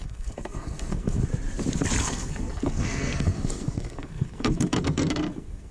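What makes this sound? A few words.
fish splashing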